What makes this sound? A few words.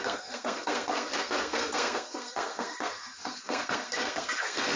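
spoon in pot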